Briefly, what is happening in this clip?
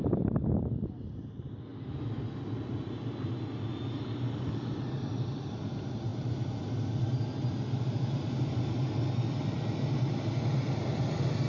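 ATR 72-500 turboprop engine running on the ground, a loud steady noise with a faint whine slowly rising in pitch.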